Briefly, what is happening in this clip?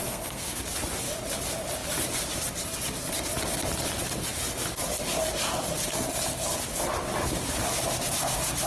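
Cloth rubbing over a wet smartphone as it is wiped dry: a faint, continuous scratchy rustle made of many small scrapes.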